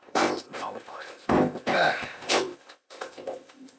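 Two sharp thumps about a second apart as one of the men gets up from the wooden table and goes out through the room's door, with the men's voices in between.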